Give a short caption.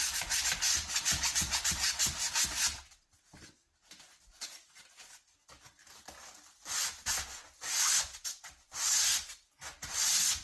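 Sandpaper rubbed by hand along a painted wooden cabinet-door frame, a dry scratchy sanding sound.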